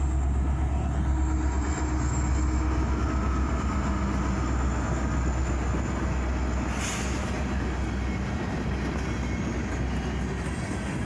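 BNSF coal train rolling past close by: a steady low rumble and the running noise of the cars on the rails. A brief high-pitched noise cuts through about seven seconds in.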